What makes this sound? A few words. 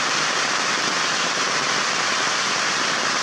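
ambient noise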